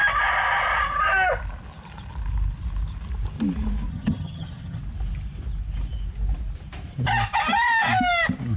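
A rooster crows twice: once at the start and again about six and a half seconds in, each crow about a second and a half long and ending in a falling note.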